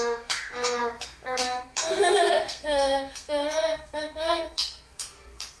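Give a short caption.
A child's voice in short, evenly spaced syllables of fairly steady pitch.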